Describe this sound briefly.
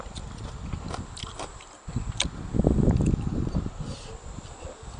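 Close-up chewing of boiled pork, wet and smacking with sharp mouth clicks throughout.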